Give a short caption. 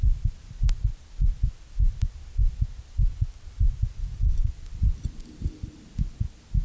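Human heartbeat, fast, as an even run of low thuds.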